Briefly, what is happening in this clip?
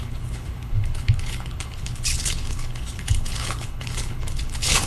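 Foil wrapper of a Bowman baseball card jumbo pack being torn open and crinkled, in several sharp rustling bursts.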